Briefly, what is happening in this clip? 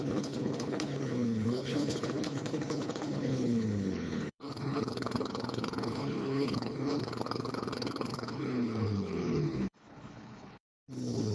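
Car engines revved over and over, each throttle blip sending the pitch up and back down, in short stretches that break off abruptly several times.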